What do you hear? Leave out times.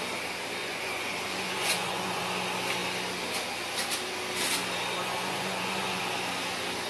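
Kenmore upright vacuum cleaner running steadily on carpet, its motor humming under a rush of suction. Sharp crunching crackles come every so often as it sucks up grit and debris already in the carpet.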